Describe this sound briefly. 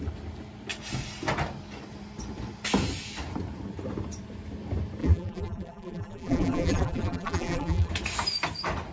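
Mercedes Econic refuse truck with a Faun Variopress body and Zoeller bin lifter at work: a steady hum from the running engine and hydraulics, under repeated bangs and rattles as wheelie bins are hooked on, lifted and tipped into the hopper.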